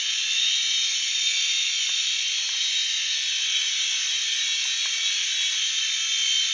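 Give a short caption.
Graupner Fun Chinook, a small electric radio-controlled tandem-rotor helicopter, in flight.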